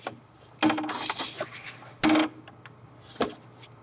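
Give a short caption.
Hand handling a plastic device.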